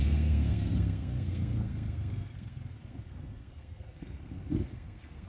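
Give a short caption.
Modern low-floor city tram running past close by on newly laid grass track.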